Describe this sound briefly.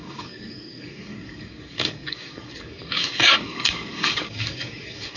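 A knife and raw fish fillets being handled on a plastic cutting board: a few short scrapes and taps.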